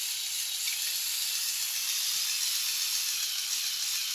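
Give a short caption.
LEGO Technic 42055 bucket wheel excavator running on its Power Functions XL motor.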